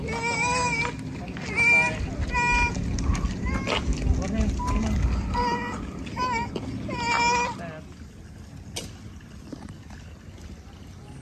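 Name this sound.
voice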